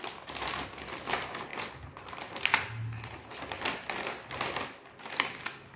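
Clear plastic pouch of an art kit crinkling as it is handled and unpacked, with irregular light clicks and taps as plastic art supplies are set down on a tile floor.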